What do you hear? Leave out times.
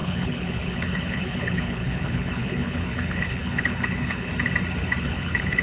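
Quantum ProDrive 105S SCSI hard drive running with its cover off: the spindle motor gives a steady hum.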